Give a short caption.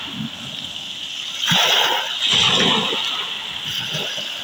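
Small sea waves breaking and washing up over a pebble beach.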